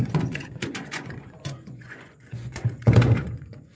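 Irregular clinks and knocks of tools and metal parts being handled and set down, with a heavier thud at the start and another about three seconds in.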